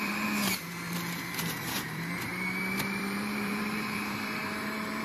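Hamilton Beach centrifugal juicer running while juicing celery: a steady motor hum and whine that dips in pitch just under a second in and climbs back a couple of seconds later, with a few sharp clicks.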